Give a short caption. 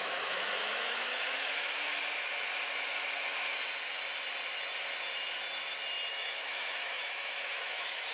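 A few small clicks as the hold-down clamp is tightened on the board.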